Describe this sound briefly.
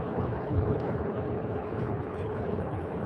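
Wind rushing over the microphone of a bicycle-mounted camera while riding at cycling speed, with distant voices of people in the street.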